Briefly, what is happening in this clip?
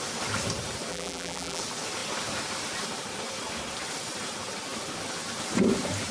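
Prawns in sauce sizzling and simmering steadily in a covered pan under a glass lid on low heat.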